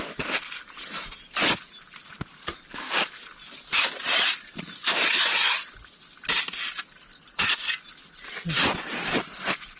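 Metal spade chopping into and scraping across hard, crusted snow in irregular strokes, roughly one a second, with a longer scrape about five seconds in.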